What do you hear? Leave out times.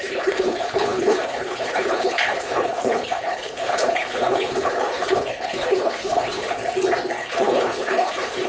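A man urinating into toilet bowl water.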